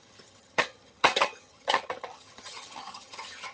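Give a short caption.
Socket ratchet clicking in irregular short bursts, with metal tools clinking against bolts, as the starter motor's mounting bolts are run in and tightened.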